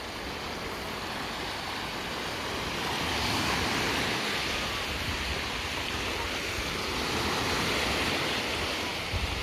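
Small sea waves breaking and washing up on a sandy beach: a steady rush of surf that swells twice, with wind rumbling on the microphone.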